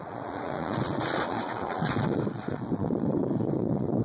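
Wind buffeting the microphone: a gusty, uneven rumble that grows louder about a second in.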